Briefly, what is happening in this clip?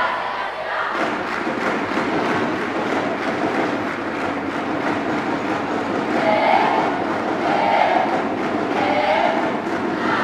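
Arena crowd noise: a steady hubbub of many voices.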